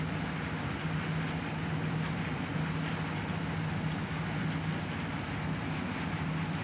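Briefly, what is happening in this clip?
Concrete mixer with a built-in lift hoist running steadily, its drive giving a constant droning hum.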